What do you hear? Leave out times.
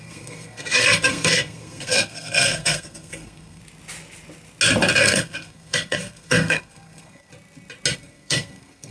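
Hands working on a woofer's metal frame as its spider is pressed and glued into place: scattered light taps and clicks.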